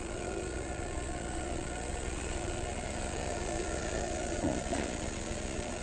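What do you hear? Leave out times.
Rollback tow truck's engine idling steadily, with a low throb and an even hum.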